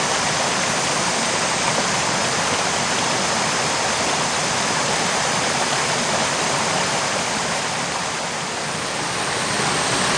種瓜坑溪, 埔里鎮 Nantou County - the river
Sound of water
Zoom H2n MS+XY
Puli Township, Nantou County, Taiwan, June 2016